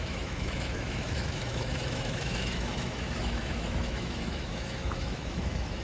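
City street traffic: a steady low drone of vehicle engines from cars, buses and trucks on the road alongside.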